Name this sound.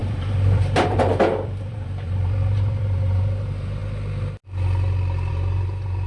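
diesel engine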